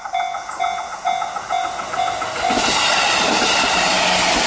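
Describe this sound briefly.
Japanese level-crossing warning bell ringing in steady, evenly repeated dings.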